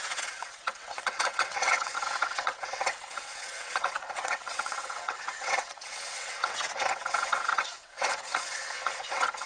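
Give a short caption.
Homemade coil-winding machine built from sewing-machine gears, running as it winds wire: its gears and wire-feed drive give a dense, irregular clicking and rattling.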